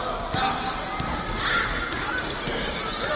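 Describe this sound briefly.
A basketball bouncing on a hardwood gym floor during a children's game, with children's voices calling across a large, echoing gym.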